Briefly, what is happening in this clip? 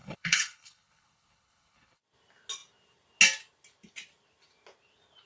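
Metal spoon and fork clinking and scraping against a metal serving tray while scooping food. There are a handful of separate clinks.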